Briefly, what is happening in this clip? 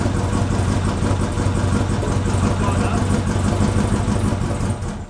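Twin-turbo 408 cubic-inch LS V8 idling steadily during its first start-up tuning.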